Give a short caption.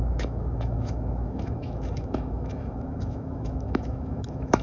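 Tennis balls struck by rackets and bouncing on a hard court during a rally: sharp pops at uneven intervals.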